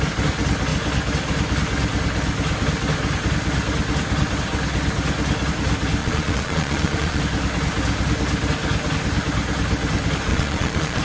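1999 Kawasaki Vulcan 800 Classic's V-twin engine idling steadily.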